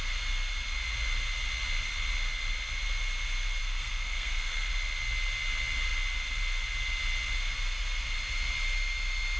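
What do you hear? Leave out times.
A North American F-100 Super Sabre's Pratt & Whitney J57 turbojet running steadily.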